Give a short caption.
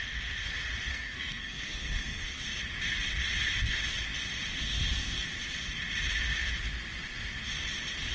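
Skis sliding and scraping over groomed snow.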